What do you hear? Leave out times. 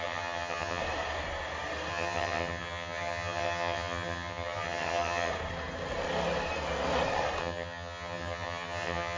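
Electric hand mixer running steadily, its twin beaters whisking batter in a stainless steel bowl.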